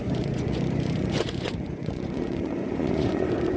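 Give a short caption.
Small motorcycle engine running while riding over a rough, cracked concrete road, with a few sharp knocks and rattles from bumps.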